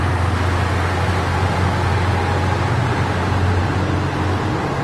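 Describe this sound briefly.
Diesel railcar engine running at a station platform.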